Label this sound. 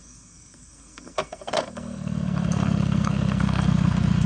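scooter engine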